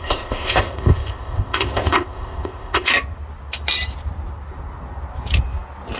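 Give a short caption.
Ratchet wrench clicking as the lower nut of a car's front stabiliser drop link is tightened, the stud held with an Allen key. Irregular clicks and a louder metal clank come first.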